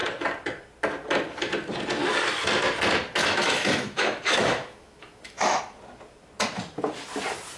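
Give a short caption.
Maple boards and an aluminium track-saw guide rail being slid, shifted and set down on a wooden workbench: a string of scrapes, rubs and knocks.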